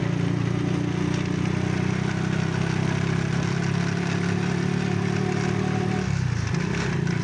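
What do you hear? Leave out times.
Small engine of an open motor rickshaw running steadily while riding, its note shifting a couple of times as the speed changes.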